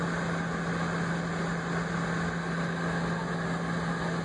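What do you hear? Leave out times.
Jet airliner cabin noise while taxiing: a steady rush of the engines at idle and the cabin air, with a constant low hum.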